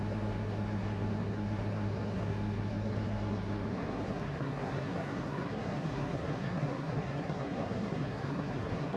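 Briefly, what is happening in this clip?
de Havilland Chipmunk's piston engine and propeller running steadily in flight, with wind rush, heard from the cockpit.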